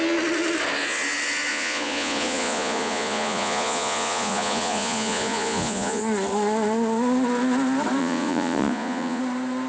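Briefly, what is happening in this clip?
Rally car engines at full throttle, revving high and dropping back through gear changes as cars pass, one after another.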